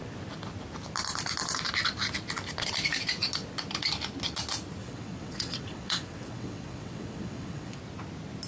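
A thin metal tool scraping pressed eyeshadow powder out of its compact pan: a rapid run of scratchy clicks lasting a few seconds, followed by a few single clicks.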